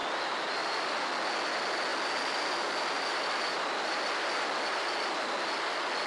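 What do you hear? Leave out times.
Airflow rushing over the microphone of a camera riding on an Easyglider Pro RC glider in flight, a steady noisy rush.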